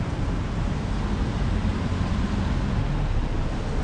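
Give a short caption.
Steady rain with traffic on wet roads.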